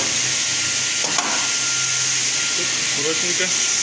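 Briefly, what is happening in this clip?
Sliding-table panel saw (Y 45-2) running steadily with a low hum.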